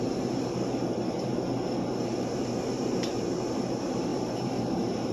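Steady mechanical hum of room ventilation and cooling equipment, with one faint click about two-thirds of the way through.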